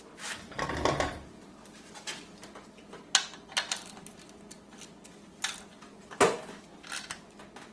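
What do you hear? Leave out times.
Irregular metallic clicks and clinks of a hand ratchet and socket putting the oil drain plug.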